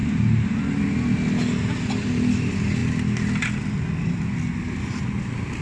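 Steady street traffic: motor vehicle engines running along the road, with a few faint clicks.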